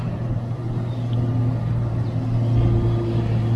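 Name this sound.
motor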